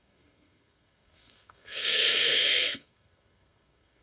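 A person's breath close to the microphone: a faint short puff about a second in, then a loud rush of air lasting about a second that stops abruptly.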